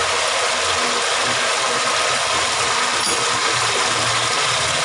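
Browned onions sizzling steadily in hot oil in an aluminium pot, with a low steady hum underneath and a brief tick about three seconds in.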